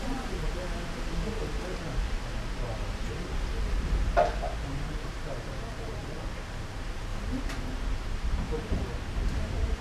curves of ancient trees
writing stories upon the sky
writing their silences, with bouncing wooden-floor noise
gardens sonority